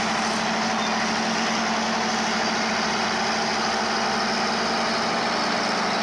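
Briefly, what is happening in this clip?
Large diesel engines of a wheeled tractor-scraper and the D500 wheel dozer pushing it, running hard and steadily under load while the scraper loads.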